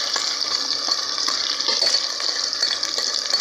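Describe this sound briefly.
Sliced onions sizzling in hot ghee in a metal pot.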